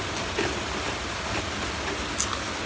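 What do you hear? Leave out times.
Fried chicken being eaten by hand: scattered small clicks and crunches of chewing and tearing meat.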